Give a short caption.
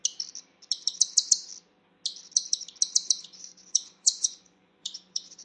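Cockatiel chick giving rapid, high-pitched food-begging chirps while being hand-fed formula from a syringe. The chirps come in long fast runs with a few brief pauses.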